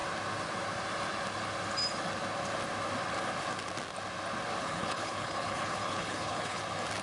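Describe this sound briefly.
Hitachi Zaxis hydraulic excavator's diesel engine running steadily as the machine digs and carries soil.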